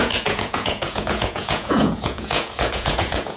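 A deck of tarot cards being shuffled by hand: a quick, faint run of soft card clicks.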